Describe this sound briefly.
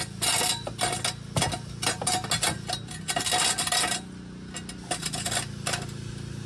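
Steel ratchet-type jack stands (Torin 3-ton) being set in place and adjusted.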